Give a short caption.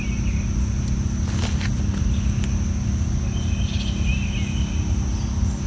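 Outdoor background of steady, high-pitched insect drone, with a few faint short bird chirps, some faint clicks and a low steady hum underneath.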